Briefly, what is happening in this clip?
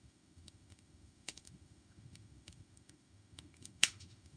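Wood campfire crackling, with irregular sharp pops and snaps.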